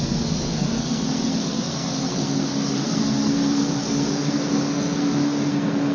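Bow-mount electric trolling motor on a jon boat running with a steady hum, with a high even hiss that stops about five and a half seconds in.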